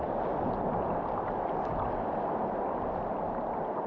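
Steady rush of whitewater rapids churning around a kayak's bow, close to the microphone.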